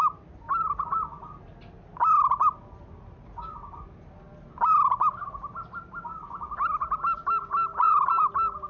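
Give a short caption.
Zebra dove (perkutut) singing.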